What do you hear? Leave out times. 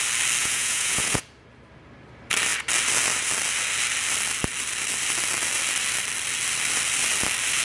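Flux-core wire welding arc from a Harbor Freight Titanium Easy Flux 125 welder, laying a bead with a back-and-forth weave on clean, ground-bright steel plate.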